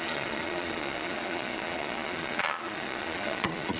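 Kitchenware being handled: a knock a little after two and a half seconds, then a couple of louder knocks near the end as a bowl is set down on the counter, all over a steady hiss.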